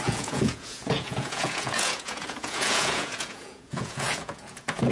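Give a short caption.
Handling noise of cardboard shoeboxes and sneakers being moved and set down: a string of knocks and thuds with rustling between them.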